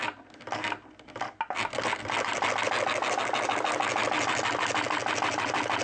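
Homemade model Stirling engine running, driving a diaphragm water pump, with a fast, even mechanical clatter that starts about one and a half seconds in after a few separate irregular noises.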